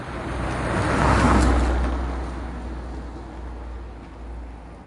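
Vintage police saloon car driving along a road, its engine and tyre noise swelling to a peak about a second in and then easing off. Just before the end it gives way abruptly to a steadier engine hum heard from inside the car.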